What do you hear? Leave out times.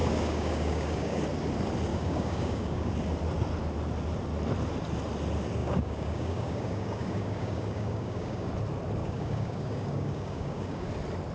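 Boat engines running through rough inlet surf, with wind buffeting the microphone and waves washing.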